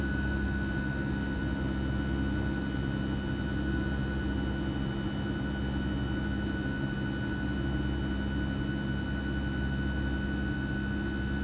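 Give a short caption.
Rolls-Royce RB211-535E4 turbofan of a Boeing 757-200 at climb power, heard from inside the cabin: a steady low rumble with a steady high whine over it.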